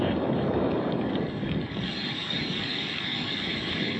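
Wind rushing and buffeting over an action camera's microphone while riding a road bike at speed, with the rolling noise of tyres on a wet road. A brighter hiss joins about two seconds in.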